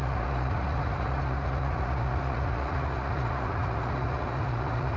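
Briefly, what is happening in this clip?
Ursus C-385 tractor's four-cylinder diesel engine running, heard from inside the cab.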